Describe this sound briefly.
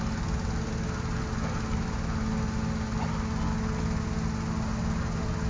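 Gasoline-powered balloon inflator fans running steadily with a constant engine drone.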